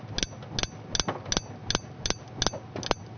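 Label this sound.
hammer and punch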